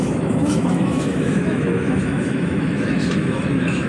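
Steady low rumble of an LA Metro train running, heard from inside the passenger car.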